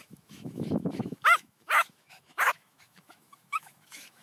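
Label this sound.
dog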